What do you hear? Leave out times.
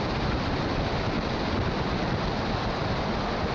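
Steady rush of wind over a roof-mounted camera on a truck driving at highway speed, mixed with the hiss and spray of tyres on a wet road. It is an even noise with no breaks or changes.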